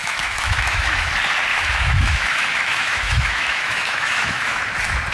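Audience applauding: steady clapping that starts at once and eases off near the end, with a few low thuds underneath.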